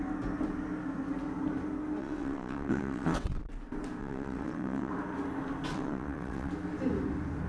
Kalk-Mülheimer Str, Kalk, Köln - Baustelle Kalk, exhibition ambience
Baustelle Kalk is a rising project-space based in Cologne's infamous worker's district Kalk.
It is a place where ideas can develop. Our premises offer the perfect space for innovative concepts and niched culture. We host readings, performances, exhibitions etc. and are proud to support (young) talents from all over the world.
Cologne, Germany, 27 March 2014